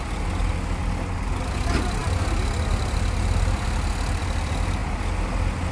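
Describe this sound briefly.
Sonalika tractor's diesel engine running steadily with a deep low rumble as it pulls a trailer.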